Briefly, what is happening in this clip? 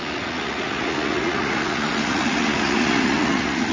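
Long-distance passenger train's coaches rolling past on the rails without stopping.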